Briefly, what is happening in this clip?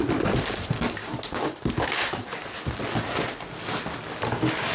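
Cardboard box being unpacked by hand: flaps and contents scraping and rustling, with plastic-wrapped gear crinkling.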